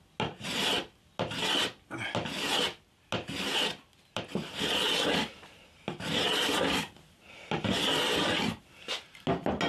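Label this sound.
hand plane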